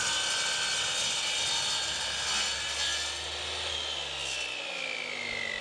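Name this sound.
mitre saw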